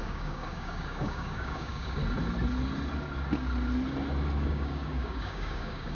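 Steady low rumble of a car's engine and running noise, heard from inside the cabin while it drives slowly through floodwater.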